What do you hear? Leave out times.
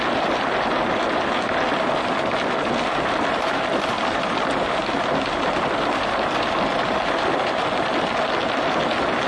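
Rain falling on a car roof: a steady, dense patter of countless small drop impacts.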